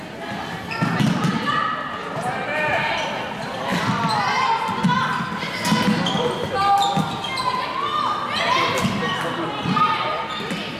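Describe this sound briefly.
Floorball game in a sports hall: players' voices calling out back and forth, echoing in the hall, with sharp clicks of sticks striking the plastic ball at irregular moments.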